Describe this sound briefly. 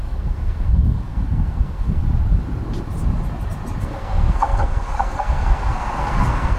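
A tram approaching along the track and pulling in at the platform.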